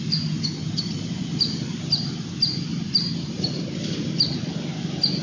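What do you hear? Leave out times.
A live cricket chirping steadily.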